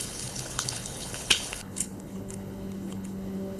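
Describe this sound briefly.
Light clicks and taps of kitchen handling around plates on a countertop, over a faint steady low hum.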